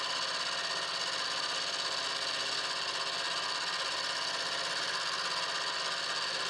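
Milling machine running steadily with an end mill cutting through a steel block on a finishing pass: a steady machine whine made of many even tones, without change.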